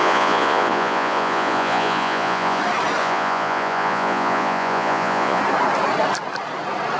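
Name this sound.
traffic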